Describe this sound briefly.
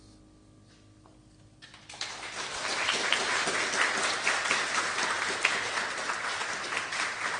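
A congregation applauding.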